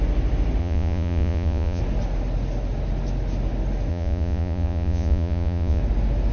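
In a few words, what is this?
truck engine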